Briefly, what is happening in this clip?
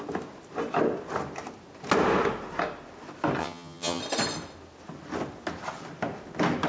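Plastic retaining clips on a 1996 Ford F-150's interior door trim panel popping loose as the panel is pried and pulled off the door: a string of sharp snaps and knocks at irregular intervals, with the panel rattling against the door.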